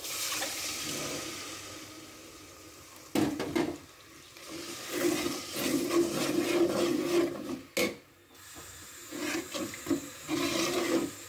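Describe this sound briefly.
Metal spoon stirring and scraping a thick curd-and-spice gravy in a metal pot as it fries and sizzles, in quick steady strokes for most of the clip.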